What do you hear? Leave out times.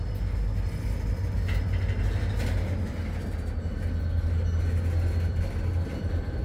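Freight train rolling through a grade crossing: a steady, loud low rumble of wheels on rail as empty centerbeam flatcars pass.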